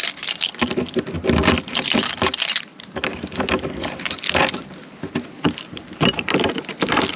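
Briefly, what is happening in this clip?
A bunch of keys jangling on a keyring, with small metallic clicks as a key works the locking latches of a caravan's front storage hatch.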